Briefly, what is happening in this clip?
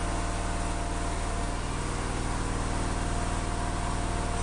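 Case 222 garden tractor's single-cylinder Kohler engine running steadily.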